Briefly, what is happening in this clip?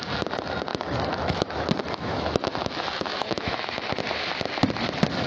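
Aerial fireworks display: a dense, unbroken run of sharp bangs and crackling as shells burst overhead.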